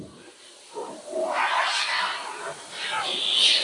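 A soft hissing rush that swells up about one and a half seconds in and again near the end.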